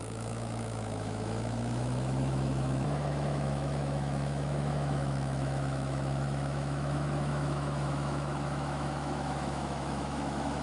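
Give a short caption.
Mahindra tractor's engine running steadily as it drives cage wheels through puddled paddy mud.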